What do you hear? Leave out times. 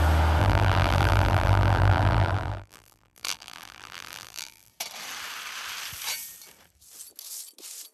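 Bobcat skid-steer loader's diesel engine running at high throttle while it dumps a bucket of crushed gravel.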